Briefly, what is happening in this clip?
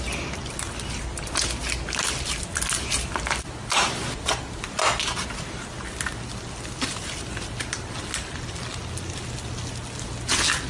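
Pink slime squished, poked and stretched by hand, giving irregular wet clicks and pops.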